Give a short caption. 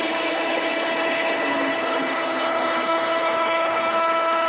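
Tokyo Metro 8000 series subway train running, heard from right above its Mitsubishi thyristor armature-chopper unit: a steady, fixed-pitch chopper whine over the running noise, with a few sharp clicks.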